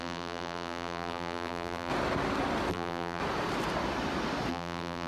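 Shallow stream water flowing, a steady even rushing noise.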